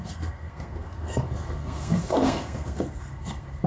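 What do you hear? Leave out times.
Oil filter housing cap on a Land Rover Discovery 3 diesel being handled, unscrewed and lifted out: scattered light clicks and knocks.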